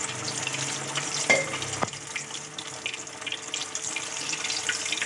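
Breaded potato-and-cheese donuts deep-frying in hot oil: a steady sizzle with fine crackling that starts suddenly as they go in.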